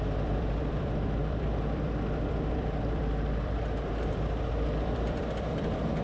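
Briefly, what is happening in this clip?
Car engine and road noise while driving.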